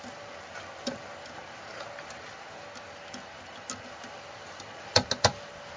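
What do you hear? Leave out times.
A spatula scraping and tapping against a stainless steel pot as ground meat and potatoes are stirred, giving scattered light clicks over the steady hum of an induction cooktop.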